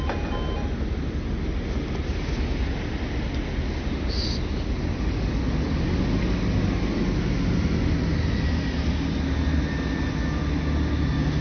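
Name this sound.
train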